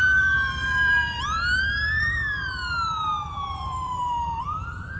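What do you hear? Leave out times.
Police sirens from a motorcycle-escorted motorcade: several wailing sirens rising and falling out of step with one another.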